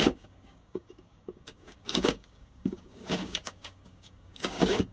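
Knife slitting the packing tape along the seam of a cardboard box: four short tearing, scraping strokes, with a few light clicks between.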